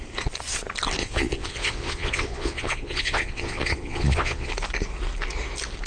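Close-miked eating of pizza: biting and chewing with many small wet clicks and crackles.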